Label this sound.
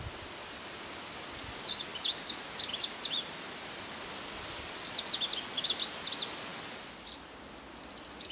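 songbird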